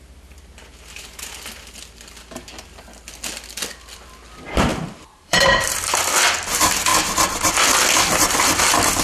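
Hands crushing and tearing a head of romaine lettuce: a loud, dense crisp crackling and snapping of leaves that starts suddenly about five and a half seconds in and cuts off abruptly near the end. A single sharp knock comes just before it.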